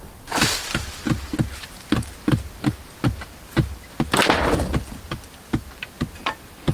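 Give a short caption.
Thin wooden poles being chopped and trimmed with a machete.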